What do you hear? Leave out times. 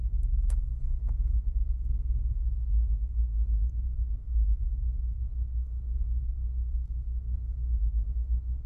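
A steady low rumble, with a few faint light clicks of a precision screwdriver and tiny screws on the phone's metal bracket.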